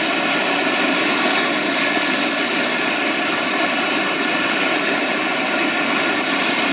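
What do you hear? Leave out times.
Gas blowtorch flame running steadily, heating aluminium for brazing with Lumiweld filler rod.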